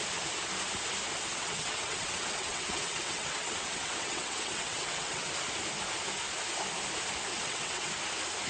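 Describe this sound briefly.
Steady rush of running water, an even hiss at a constant level with no breaks.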